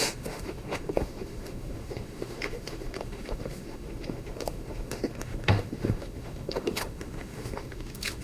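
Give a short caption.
A man biting into and chewing a fried chicken sandwich, with scattered small crunches.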